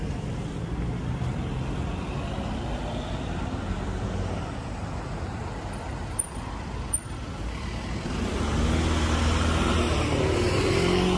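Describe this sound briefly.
Road traffic passing along a street.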